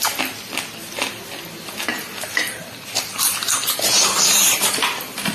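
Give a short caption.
A person chewing and biting food close to the microphone: an irregular run of mouth clicks and wet smacks.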